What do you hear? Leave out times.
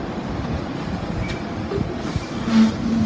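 Greater Anglia intercity train at the platform: a steady low rumble and hum.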